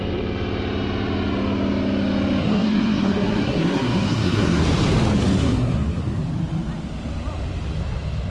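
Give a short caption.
Airliners flying low on approach to land, engines running, in two passes.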